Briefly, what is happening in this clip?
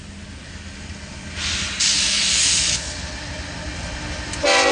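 BNSF freight train approaching and passing, its rumble building as the locomotives draw near.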